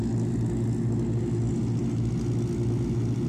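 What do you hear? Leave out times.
North American Harvard's Pratt & Whitney R-1340 Wasp nine-cylinder radial engine and propeller running on the ground at a steady low speed.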